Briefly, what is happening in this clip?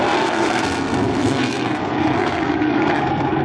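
Steady, loud jet noise from a Lockheed Martin F-22 Raptor in flight, its twin Pratt & Whitney F119 turbofan engines.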